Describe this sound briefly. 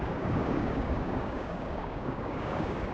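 Wind buffeting the microphone over the steady wash of choppy sea waves.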